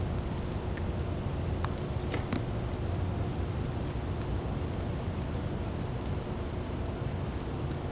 Muhlenberg College Hillel, West Chew Street, Allentown, PA, USA - Muhlenberg College Prosser Entrance
Recorded at the entrance to a Freshman dorm building, it was raining.
2 December, 20:30